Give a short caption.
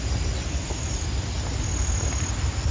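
A steady, high-pitched chorus of insects, one of them calling in a rapid pulsed trill, over a low rumble. There are a few faint clicks.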